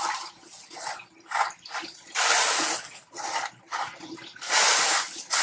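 Wet expanded clay pebbles (hydroton grow media) clattering and grinding against each other as hands push and pile them around a plant's root ball, in short irregular scrapes about every second.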